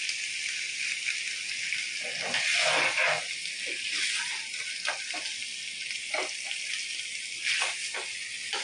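Paneer cubes and masala gravy sizzling in a kadhai while a spatula stirs them, with a steady sizzle and scattered scrapes and clicks of the spatula against the pan.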